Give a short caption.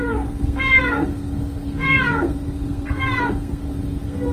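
British Shorthair kitten meowing over and over.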